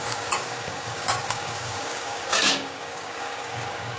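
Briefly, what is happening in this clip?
Metal spatula tapping and scraping against a stainless steel kadhai while stuffed bitter gourds and onion masala are stirred: irregular clicks and scrapes.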